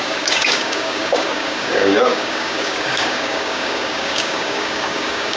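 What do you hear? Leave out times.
Wort dripping and splashing faintly as a cup is dipped into and lifted from a plastic fermenting bucket, with a few small clicks.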